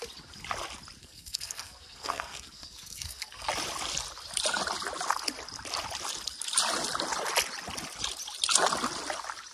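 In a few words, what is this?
canoe paddle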